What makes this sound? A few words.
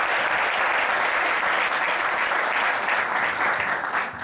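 applause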